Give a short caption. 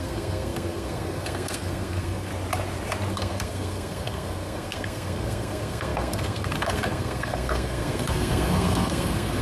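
Irregular small clicks and taps of plastic connectors, hoses and small parts being handled and unplugged on top of a BMW N54 engine, over a steady low hum.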